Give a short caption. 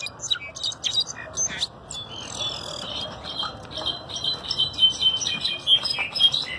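Caged jilguero (brown-backed solitaire) singing.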